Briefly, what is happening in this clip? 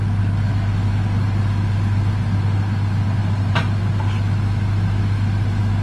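Steady low electrical hum from a kitchen appliance.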